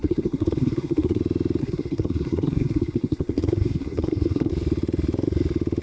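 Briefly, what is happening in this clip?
Kawasaki KLX250SF's single-cylinder four-stroke engine running steadily as the bike rides a rough grassy trail, with scattered knocks from the ride.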